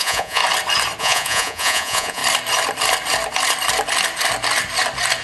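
Recoil starter of a Suffolk Super Colt engine being worked by hand, its rope and sprung pulley making a fast, even clatter that stops abruptly near the end. The starter had been gummy and has just been freed up with spray lubricant.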